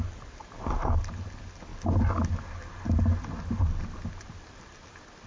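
A speargun fires underwater with a single sharp snap about a second in, spearing a corvina (brown meagre). Several dull low thumps follow over the next few seconds as the speared fish is taken in hand.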